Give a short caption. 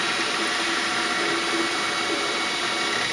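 MakerBot desktop 3D printer printing: the stepper motors drive the printhead back and forth and give off a mechanical whine whose pitch shifts as the head changes speed and direction.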